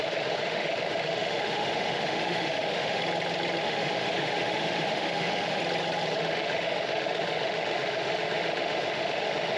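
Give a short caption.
Branson 2515H compact tractor's three-cylinder diesel running steadily while the front loader raises and lowers a load of over 2,000 pounds: a 200-gallon water tote on pallet forks.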